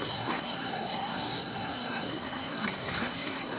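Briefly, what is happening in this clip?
Night insects trilling steadily, a continuous high-pitched drone with faster, even higher pulsing over it. A few scattered clicks and knocks.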